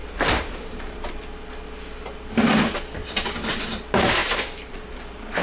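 Refrigerator door being opened and handled: four separate knocks and thuds spread over a few seconds, the loudest near the end.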